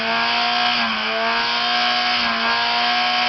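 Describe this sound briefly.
Car exhausts revved hard for a loudness measurement.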